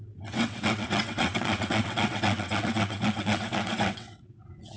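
Peeled bottle gourd being grated on a stainless steel box grater: rapid, even rasping strokes, with a short pause near the end.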